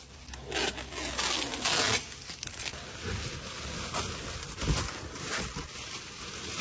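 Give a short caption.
Protective plastic wrapping and packing being handled and pulled off a new car's interior: irregular rustling and scraping.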